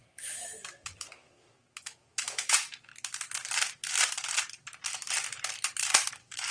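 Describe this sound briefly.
3x3 Rubik's cube being turned by hand: its plastic layers clicking and rattling in quick runs of turns.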